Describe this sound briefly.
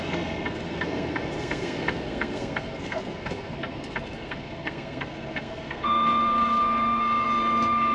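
Freightliner semi-truck's diesel engine running steadily at low revs.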